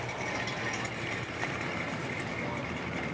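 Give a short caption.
Steady traffic noise: car engines running and idling as cars move along the road, an even low rumble with no single event standing out.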